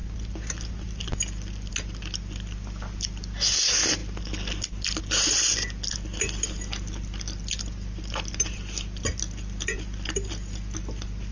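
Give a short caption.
Close-miked eating of soft cream-sauced spaghetti: chewing and slurping.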